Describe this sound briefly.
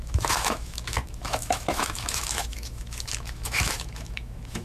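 Foil wrappers of 2019 Bowman baseball hobby packs being torn open and crinkled by hand, in irregular crackly bursts.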